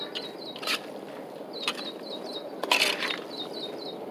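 Hands working the overnight-soaked chicken feed: a few short crunching scrapes, about a second apart, loudest near the end, while small birds chirp in quick runs of high notes.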